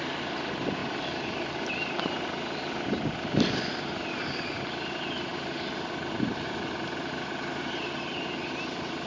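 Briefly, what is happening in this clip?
Steady outdoor background at a railway level crossing between trains.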